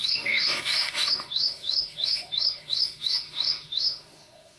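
A bird calling, one short chirped note repeated evenly about three times a second, stopping about three and a half seconds in. A few sharp clicks near the end.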